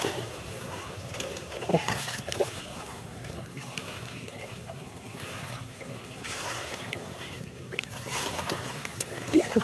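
Small lake waves lapping against the rocks at the water's edge, an even watery wash with a few faint knocks and rustles from handling.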